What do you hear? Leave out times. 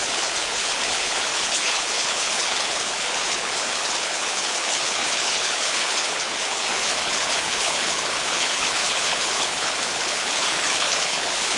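Steady rain falling on garden plants, an even, unbroken hiss of drops.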